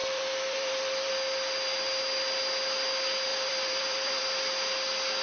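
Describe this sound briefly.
Upright vacuum cleaner running steadily.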